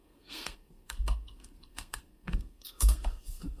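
Computer keyboard typing: a few separate keystrokes as code is edited, some with a low thud, the loudest about three seconds in.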